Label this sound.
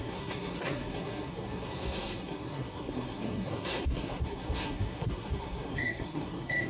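timer keypad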